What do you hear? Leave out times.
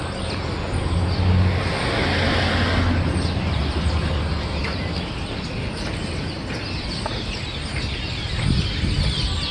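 A large flock of birds calling: many short, falling chirps overlapping throughout.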